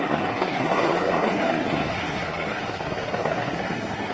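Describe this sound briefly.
Sikorsky UH-60 Black Hawk helicopter flying low overhead, a steady rotor and turbine sound.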